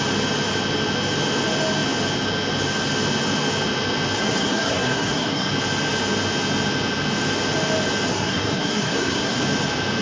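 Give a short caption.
UV flatbed printer running while its print-head carriage sweeps back and forth over leather.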